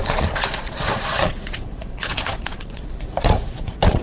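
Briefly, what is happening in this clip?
A box of trading-card packs being torn open and its foil-wrapped packs handled: irregular tearing, rustling and crinkling of cardboard and wrappers.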